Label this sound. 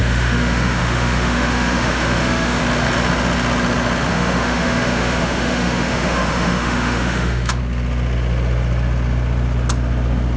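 diesel generator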